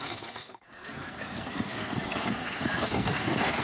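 Hooves of harnessed draft horses clip-clopping as a team pulls a carriage past, in a loose irregular beat of knocks. The sound cuts out for a moment just under a second in, then the hoofbeats resume.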